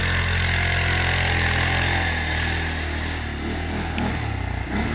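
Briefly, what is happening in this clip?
Quad bike engine running as the ATV works up a snowy track toward the microphone.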